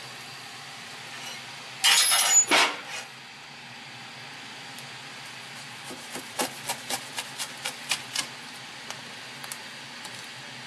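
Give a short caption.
Commercial kitchen sounds at a panini press: a steady hum from the kitchen's fan or ventilation under scattered metal clanks from the grill and utensils.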